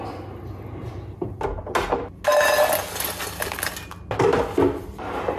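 Cooked fries tipped from an air fryer basket into a stainless steel bowl: one loud clatter about two and a half seconds in, with the metal bowl ringing. Lighter clicks come before it and a couple of knocks follow.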